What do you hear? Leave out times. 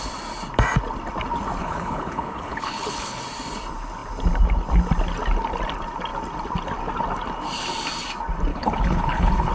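Scuba breathing heard underwater through a regulator.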